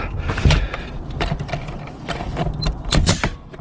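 Pneumatic coil roofing nailer firing nails into the starter strip at the eave: one sharp shot about two-thirds of a second in, then two quick shots close together near the end, with light handling clicks in between.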